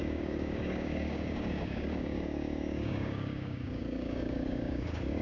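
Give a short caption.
Honda CRF300L's single-cylinder four-stroke engine running under way, its revs rising and falling several times.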